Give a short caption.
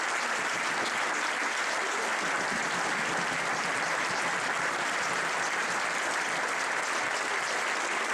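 Large audience applauding, with the cast on stage clapping along: dense, steady clapping that holds at one level throughout.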